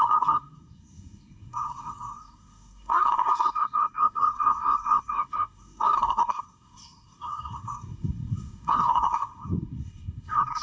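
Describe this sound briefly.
Zebra dove (perkutut) cooing.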